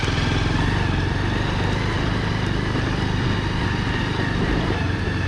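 Motorcycle engine running steadily as the bike is ridden along, with no change in revs.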